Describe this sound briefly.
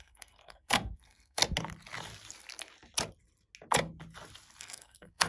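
Slime mixed with glitter and sequins being pressed, stretched and folded by hand, giving many irregular sharp pops and clicks with wet squishing between them.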